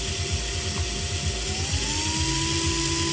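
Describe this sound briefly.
Vintage Märklin 3005 H0 model steam locomotive's electric motor and gear train whining as it runs on a roller test stand, with a low, even pulsing underneath.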